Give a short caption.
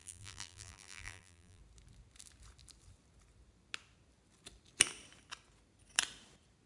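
Slime being squeezed, pulled and pressed by hand, with irregular sticky crackles and pops.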